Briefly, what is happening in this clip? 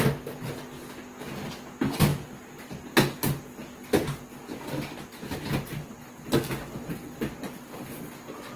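Irregular knocks, clicks and clatter of a stiff skeleton prop being shifted and fitted into a hearse prop's cutout.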